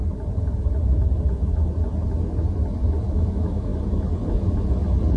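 A low, steady rumble.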